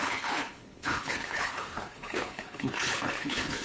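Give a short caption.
Foil-wrapped trading card packs and cardboard boxes being handled on a table: a busy run of rustling and sharp wrapper noise, with many light knocks as packs are pulled from the boxes and set down in stacks.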